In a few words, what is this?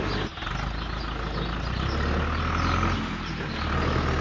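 beeps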